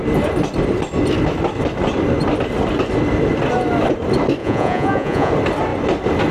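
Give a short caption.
Passenger train coach rolling along a station platform as the train arrives, heard from its doorway: a steady rumble with the clatter of wheels over rail joints, and a faint thin high tone running through it.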